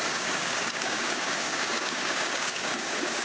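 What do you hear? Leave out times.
Churning, aerated water in a fish-transport tank full of trout.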